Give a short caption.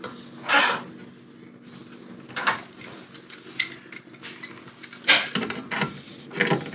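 Irregular metallic clicks and scrapes as the nut of a braided stainless steel water supply line is threaded onto a brass dishwasher inlet elbow and tightened with channel-lock pliers, over a steady low hum.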